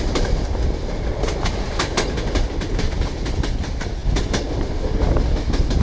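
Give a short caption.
Passenger train coaches running over jointed track: a steady rolling rumble with wheels clicking and clattering over the rail joints, heard from the coach's open window.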